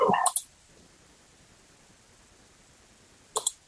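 A computer mouse clicking twice in quick succession near the end, a double click, with one click about half a second in; otherwise near silence.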